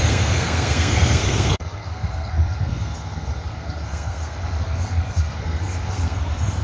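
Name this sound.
bus engine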